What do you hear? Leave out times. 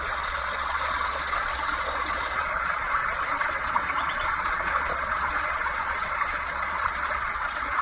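Birds chirping and trilling over a steady rushing of water, like a stream.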